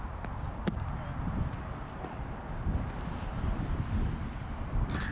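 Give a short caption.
Inline skate wheels rolling on concrete, with a few sharp clacks of the skates striking the concrete and ledge.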